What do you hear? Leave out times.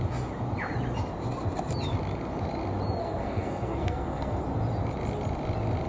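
Low steady background hum and hiss, with a few faint, short high chirps scattered through it.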